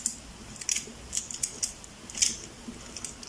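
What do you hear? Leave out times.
Fingertips rubbing and pressing a glued rubber patch down onto a bicycle inner tube to seal its edges: faint, irregular little scratches and clicks.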